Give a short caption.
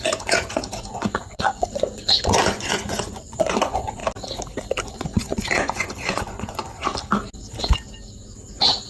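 Dog eating hand-fed food close to the microphone, with a steady run of irregular crunching bites, chewing and mouth sounds.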